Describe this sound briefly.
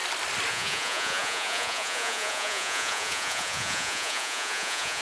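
Small mountain stream trickling: a steady, even rush of water, with a few soft low thumps.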